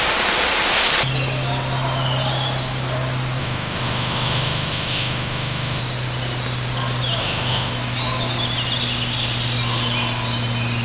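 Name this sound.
birds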